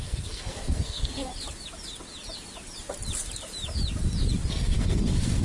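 Chickens in a coop: a steady run of short, high, falling peeps and chirps, with low rumbling noise building from about three and a half seconds in.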